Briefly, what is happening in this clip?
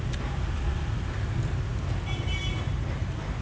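Steady street traffic rumble.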